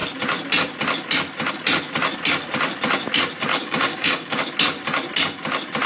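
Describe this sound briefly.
Working replica of Henry Ford's 1893 first engine, a small single-cylinder gasoline engine, running at a slow putter.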